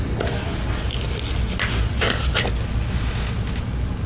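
Baseball trading cards being handled and a card slid into a clear plastic holder: faint scrapes and rustles of card stock against plastic, with one sharp click a little under two seconds in.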